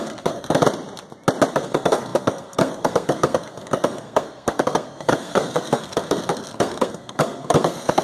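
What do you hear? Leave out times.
Fireworks and firecrackers going off nonstop in a dense, rapid crackle of bangs and pops.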